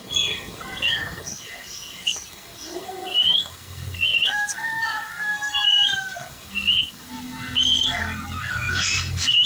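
Budgerigars chirping softly: short rising chirps about once a second, with a longer warbling phrase in the middle.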